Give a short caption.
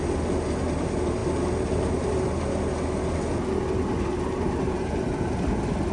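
Tractor engine steadily driving a Kamdhenu thresher during chickpea threshing: a steady mechanical hum with a strong low drone.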